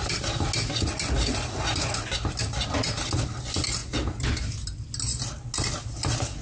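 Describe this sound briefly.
Wire whisk stirring thick semolina milk pudding in a stainless steel saucepan, its wires scraping and clicking against the pan in quick, irregular taps.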